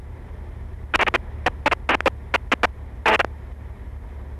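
Low, steady drone of a Cessna 172's engine on final approach, heard through the headset intercom. About a second in, it is broken by a run of about a dozen sharp static crackles over roughly two and a half seconds.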